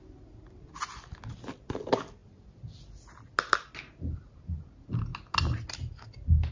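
Small plastic containers being picked up and handled: a string of sharp clicks, short rustles and soft knocks, starting about half a second in.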